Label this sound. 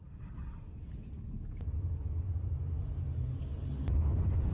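car interior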